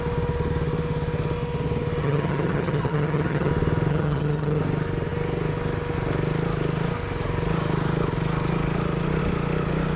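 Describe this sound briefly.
Motorcycle engine running steadily while riding, with rise and fall in engine sound and road noise throughout.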